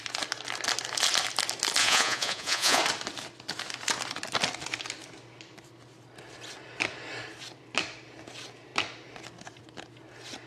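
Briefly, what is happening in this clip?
Trading card pack wrappers crinkling and tearing as hockey card packs are opened, with cards sliding and tapping against each other as they are sorted.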